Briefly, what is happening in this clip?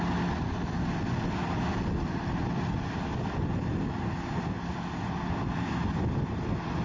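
New Holland combine harvester running in the field, its engine and threshing machinery making a loud, steady drone with a humming tone.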